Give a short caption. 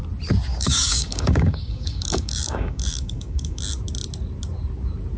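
A fishing reel's mechanism clicking and rasping in short bursts as a hooked fish is struck and reeled in.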